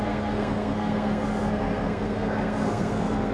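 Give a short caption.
EMD GP38 diesel locomotive with its 16-cylinder 645 engine running with a steady hum and low rumble as it creeps up to the coach to couple.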